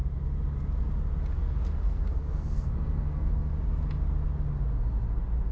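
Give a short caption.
Car engine and road rumble heard from inside the cabin while driving.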